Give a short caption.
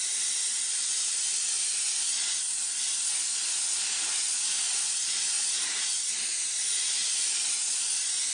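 Bissell Slim Steam (BA-BS2233S) steam cleaner jetting steam from its nozzle in a steady, loud hiss.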